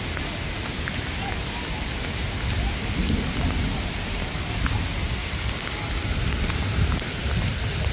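Steady rain falling, with scattered sharp ticks of single drops and a low rumble underneath.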